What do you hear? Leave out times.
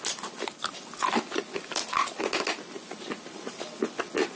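Edible chalk and Uzbek clay being bitten and chewed.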